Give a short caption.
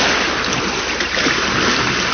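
Sea surf washing in: a steady rush of waves that swells and eases.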